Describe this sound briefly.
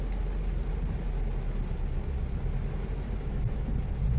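Car cabin while driving in heavy rain: a steady low rumble of engine and tyres.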